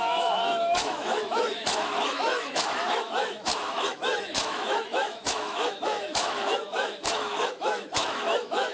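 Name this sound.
chest beating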